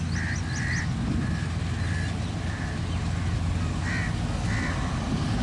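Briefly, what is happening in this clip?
New Holland 8070 combine harvester running steadily as it cuts wheat.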